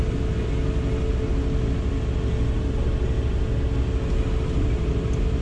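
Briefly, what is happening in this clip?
Claas Dominator Mega 208 combine harvester's diesel engine running steadily, heard from the cab.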